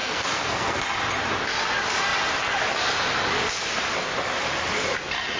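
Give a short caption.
Ice hockey game in an echoing rink: a steady hiss of skates scraping on the ice, with scattered sharp clacks of sticks and puck.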